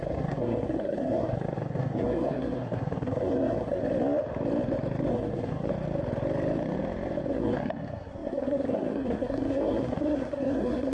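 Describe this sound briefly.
Enduro dirt-bike engine running under constantly changing throttle, its pitch rising and falling in short surges.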